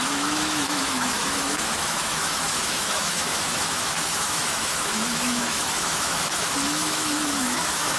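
Steady rain falling on roofs, wet surfaces and floodwater: an even hiss, with a few faint, short, low wavering tones now and then.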